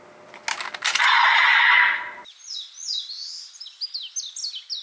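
A couple of sharp clicks, then a loud burst of static-like noise for about a second, followed by a quick run of high, downward-sliding chirping squeaks, several a second.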